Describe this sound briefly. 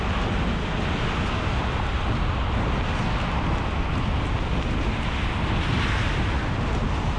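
A car driving on a rain-soaked road, heard from inside the cabin: a steady hiss of tyres on wet pavement over a low road rumble.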